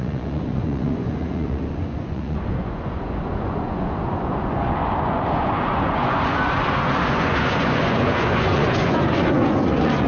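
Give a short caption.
An airplane flying past overhead.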